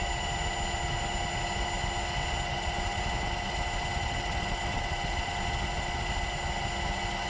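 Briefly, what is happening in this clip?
Steady engine drone heard from inside an aircraft.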